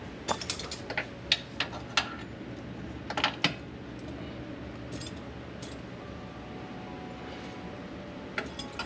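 A steel parking-brake cable being fed by hand along its route under a Honda Civic, making scattered bursts of light metallic clicks and clinks. The clicks come in clusters about half a second in, around the middle and again near the end.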